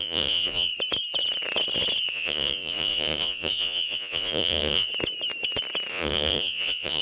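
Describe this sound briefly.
Consumer fireworks finale at close range: rapid, dense pops and crackling with high whistles that keep sliding downward in pitch.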